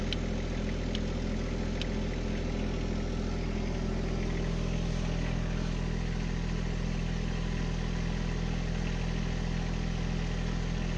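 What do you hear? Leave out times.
John Deere 1025R sub-compact tractor's three-cylinder diesel engine idling steadily.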